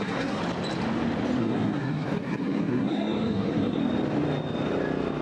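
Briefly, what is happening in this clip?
Motor scooter engine running along a narrow street, its pitch wavering, over steady street noise.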